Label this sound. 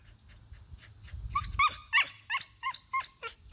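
dog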